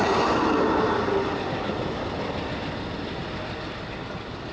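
Wheels of the last passenger and baggage cars of an Amtrak train rolling past on the rails. The sound fades steadily from about a second in as the tail end of the train moves away.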